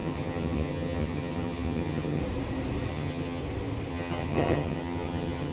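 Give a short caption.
Sunrise Seto sleeper train running, heard from inside the carriage: a steady rumble of wheels on rail with a faint steady hum.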